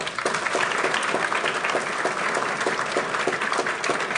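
Audience applauding: dense handclapping that breaks out just after the start and carries on throughout.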